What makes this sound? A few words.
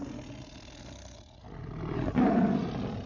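tiger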